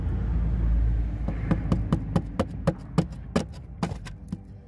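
A string of sharp knocks, about four a second, from a tool striking the car's underside as the body-filler floor pan is broken away. They start about one and a half seconds in, after a low rumble that fades.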